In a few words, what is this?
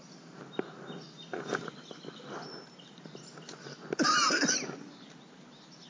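cough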